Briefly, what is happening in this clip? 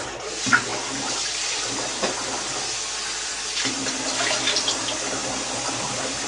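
Bathroom sink tap running steadily while water is splashed onto the face by hand to rinse after a shave, with a few louder splashes.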